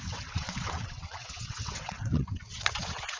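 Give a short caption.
A hooked rainbow trout splashing at the lake surface as it is played in to the rocky bank, with water sloshing, over gusty wind rumble on the microphone.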